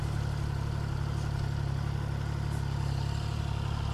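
Triumph Trident 660's inline three-cylinder engine idling steadily.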